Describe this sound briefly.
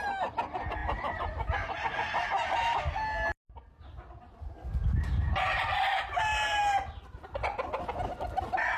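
Gamefowl roosters crowing again and again, one long crow after another, with the sound breaking off abruptly a few times.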